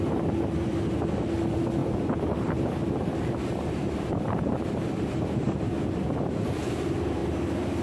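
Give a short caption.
A boat's engine running steadily with a constant hum, over the rush of its wake and wind buffeting the microphone.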